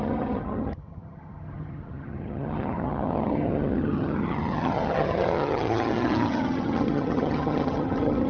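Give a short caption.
MQ-9 Reaper drone flying overhead, its turboprop engine and pusher propeller giving a steady droning tone that falls slowly in pitch as it passes.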